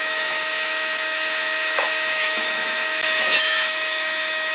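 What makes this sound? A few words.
table saw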